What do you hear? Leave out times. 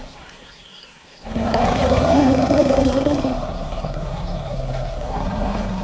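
Two African forest elephant females exchanging greeting rumbles.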